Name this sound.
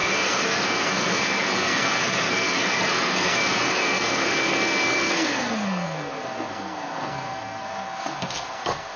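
shop vacuum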